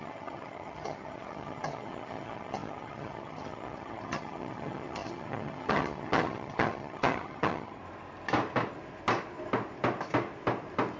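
Wooden pestle pounding lemongrass stalks on a wooden chopping block to bruise them. A few light knocks come first, then from about halfway a run of hard blows about two a second.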